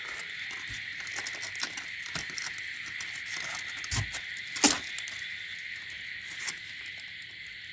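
Scratchy rustling and small clicks of a glove and kittens moving against the cardboard of a box, with a soft thump about four seconds in and a sharper knock just before five seconds. The rustling thins out after about seven seconds, under a steady high background hiss.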